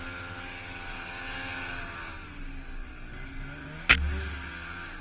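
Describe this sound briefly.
Arctic Cat 600 snowmobile's two-stroke engine running under changing throttle, its revs rising and falling over and over.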